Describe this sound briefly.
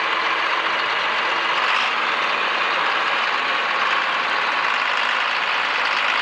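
John Deere 4955 tractor's six-cylinder turbocharged diesel running steadily as the tractor drives slowly around.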